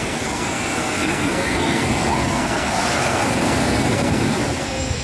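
Small waves washing onto a sandy beach over a steady low rumble, with faint distant voices; the wash swells louder about three seconds in.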